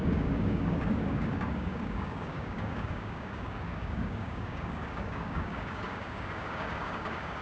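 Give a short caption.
Steady rain falling.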